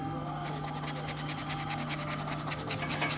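Paintbrush scrubbing stiff oil paint onto a painting's surface: faint, quick scratchy strokes that grow louder near the end.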